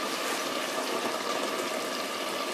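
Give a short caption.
Kabab gravy simmering in a clay handi pot on the heat: a steady hiss with faint scattered pops.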